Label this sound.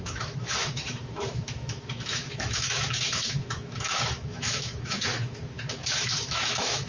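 plastic bag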